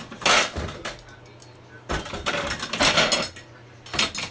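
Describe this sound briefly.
Metal cooking pot and its lid being handled: several clanks and knocks as the lid is set on and the pot is moved.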